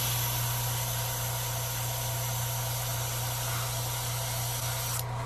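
Airbrush spraying paint: a steady hiss of air that cuts off about five seconds in, over a steady low hum.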